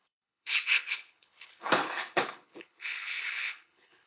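Short hisses, then a steady hiss of just under a second near the end, as the freshly drilled hole in a TH400 transmission pump is blown out with carb cleaner spray and compressed air. Around two seconds in the cast pump body scrapes on the steel bench as it is handled.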